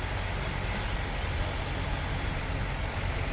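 Steady low rumble and hiss of a running vehicle, engine and road noise without change.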